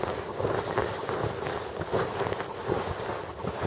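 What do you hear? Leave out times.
Footsteps in deep, fresh snow: an uneven run of soft steps over a steady background hiss.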